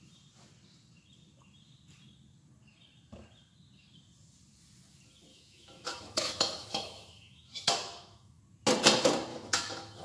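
Clinks and knocks of a wok and its metal ladle being handled on a gas stove. After a stretch of faint low background with a single knock, the clatter comes in quick clusters from about six seconds in, loudest near the end.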